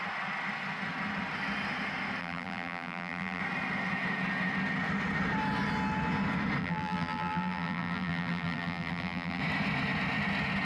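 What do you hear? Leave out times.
HO-scale GP9 model diesel locomotives running with their LokSound DCC sound decoders playing a steady diesel engine hum, along with the rumble of the train's wheels on the track.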